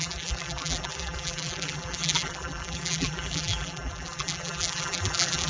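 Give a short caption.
Snails sizzling on a charcoal grill: a steady hiss with a few faint clicks and pops, over a low rumble.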